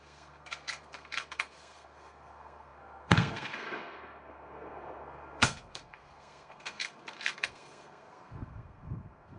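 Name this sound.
air rifle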